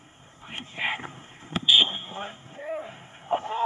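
Football extra-point kick: a single sharp thud of the foot on the ball a little under two seconds in, followed at once by a brief shrill whistle-like tone. Spectators call out and shout around it.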